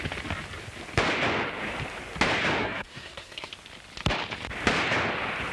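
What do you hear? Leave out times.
Gunshots in a gunfight.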